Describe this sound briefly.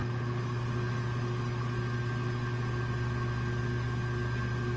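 Electric potter's wheel motor running at a steady hum.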